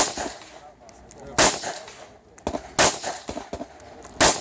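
Semi-automatic rifle firing four single shots at an even pace, about a second and a half apart, each trailing off in a short echo.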